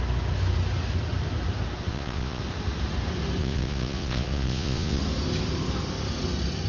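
Steady roadside traffic noise: a continuous low rumble of passing vehicles under a constant hiss.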